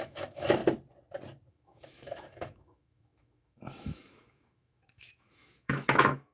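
A few short, irregular clatters and clicks of hand tools being handled on a workbench, as a pair of side cutters is picked up to trim resistor leads.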